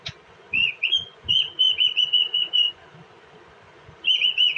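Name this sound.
parrot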